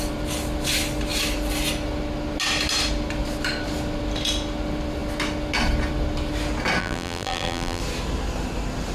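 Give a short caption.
Poles and tripod base of a backdrop T-stand being handled and pulled apart: scattered knocks, clicks and rubbing of the tubes against each other and the backdrop sheet.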